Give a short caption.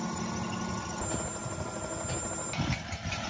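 Metal lathe running while a cutting tool turns a steel spindle: a steady machine hum with a high, thin whine from the cut.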